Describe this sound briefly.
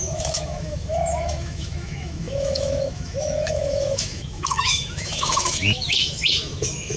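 Bird chirps and twittering in bursts.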